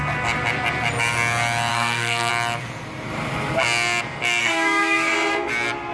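Semi-truck air horn sounding two long blasts as tractor-trailers roll past, the second blast at a different pitch. Deep diesel engine rumble is heard at the start and again near the end.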